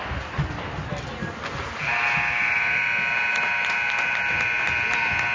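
Ice rink scoreboard horn sounding one steady buzz for about four seconds, starting about two seconds in, signalling the end of the first period. Just before it, a single sharp crack of a hit on the ice.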